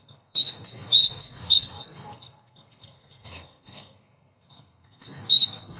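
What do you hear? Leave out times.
Cinereous tit singing.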